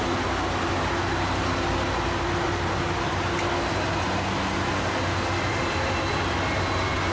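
Steady engine drone on an airport apron: a low hum with a faint high whine above it, from aircraft and ground-vehicle engines.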